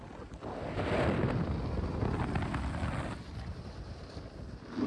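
Wind rushing over the microphone during a run down a snow slope, with the hiss of edges sliding on snow. It swells about a second in and eases after about three seconds.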